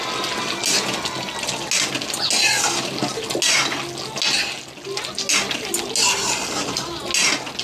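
Metal spatula stirring a thin curry gravy in a metal kadai: irregular clanks of the spatula against the pan, about one a second, over wet stirring of the liquid.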